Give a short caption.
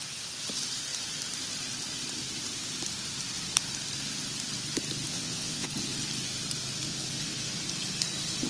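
Steady outdoor hiss with scattered light ticks and taps running through it.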